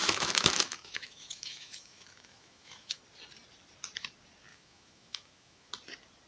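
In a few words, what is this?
plastic wrapping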